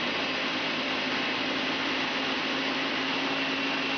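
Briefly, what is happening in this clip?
Ninja blender running at a steady speed, loud, with a steady whine, pulverising torn scrap paper and water into papermaking pulp.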